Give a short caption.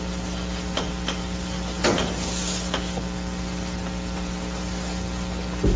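Steady electrical mains hum with a quiet room underneath.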